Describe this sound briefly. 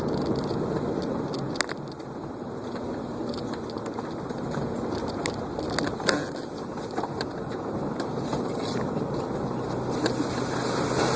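Off-road vehicle driving along a sandy dirt trail, heard from inside the cab. A steady engine hum and tyre and road noise run throughout, with scattered knocks and rattles from the body over bumps.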